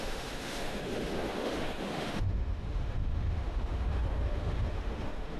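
Wind buffeting the microphone: a broad rushing noise that turns abruptly to a low, fluctuating rumble about halfway through.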